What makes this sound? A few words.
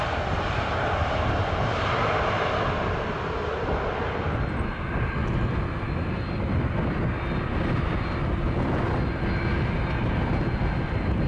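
jet engine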